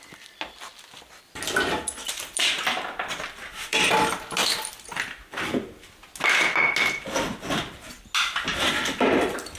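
Demolition work on an old doorway by hand, starting about a second in: repeated knocks, cracks and clattering as wooden frame pieces and crumbling brick and plaster are pulled loose and fall.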